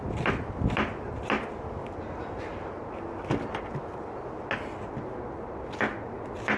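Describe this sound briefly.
Kitchen knife slicing onions on a wooden cutting board.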